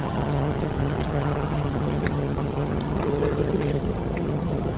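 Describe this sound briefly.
Self-built Onewheel-style board rolling on its single hub-motor wheel: steady tyre-on-pavement noise with a low motor hum.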